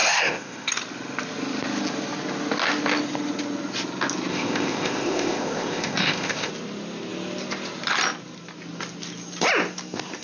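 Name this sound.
ratchet wrench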